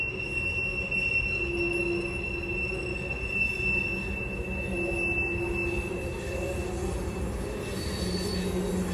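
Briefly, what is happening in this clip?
Freight cars of a Herzog ballast train rolling past with a steady rumble of steel wheels on rail. The wheels squeal.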